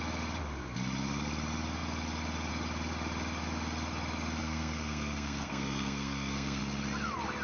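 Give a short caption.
Ajax Fiori Argo 2000 self-loading concrete mixer's diesel engine running steadily as the machine works its loading bucket into an aggregate pile.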